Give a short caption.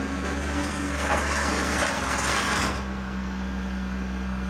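Caterpillar IT38G wheel loader's diesel engine running and revving up and down several times as the machine works.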